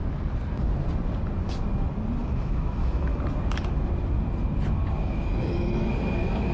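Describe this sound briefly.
Rolling luggage rumbling over street paving.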